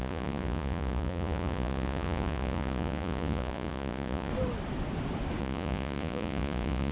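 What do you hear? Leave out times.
Sea surf breaking against concrete tetrapods and washing over a pebble beach: a steady wash of waves that gently swells and eases, with wind rumbling on the microphone.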